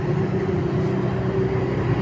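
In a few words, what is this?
machine drone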